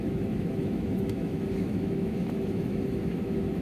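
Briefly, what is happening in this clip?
Airbus A320-family airliner's jet engines at low taxi thrust, heard inside the cabin: a steady rumble with a constant hum, not rising in level.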